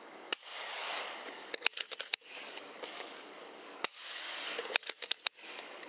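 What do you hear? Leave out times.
Moderated FX Impact .25 PCP air rifle firing.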